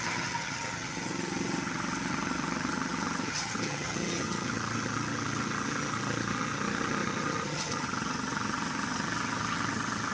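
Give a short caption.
Honda Grom's single-cylinder four-stroke engine breathing through a slip-on aftermarket muffler on the stock header pipe, pulling under load up a hill. The steady exhaust note breaks off briefly several times.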